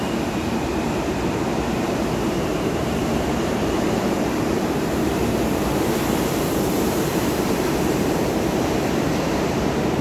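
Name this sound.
subway train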